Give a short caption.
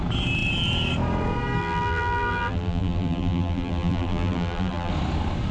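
Steady riding noise of a motorcycle on the move: engine and wind on the microphone.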